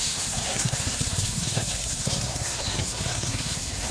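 Low, rapid throb of a small engine running, swelling about a second in and holding steady.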